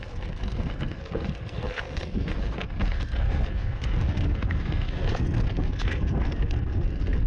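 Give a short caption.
Hardtail mountain bike ridden over cobbles and rocky dirt trail: tyres rumbling and the bike clattering over stones, with frequent sharp clicks. Heavy wind rumble on the microphone runs under it all.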